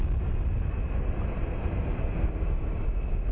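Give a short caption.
2008 Honda Nighthawk 250's parallel-twin engine running under way, with heavy wind rush over the microphone.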